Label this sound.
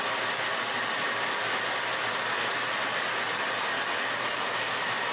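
RF welder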